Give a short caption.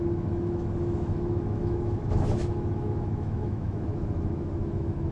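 Mercedes-Benz O405NÜ bus's horizontal six-cylinder diesel engine pulling under way.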